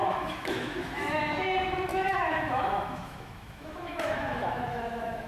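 People talking in a large sports hall, their voices echoing, with a single light knock about half a second in.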